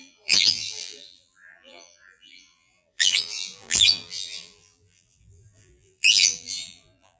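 Blue masked lovebird (the 'batman' form) giving four short, sharp, high-pitched calls, spread out, with two of them close together in the middle.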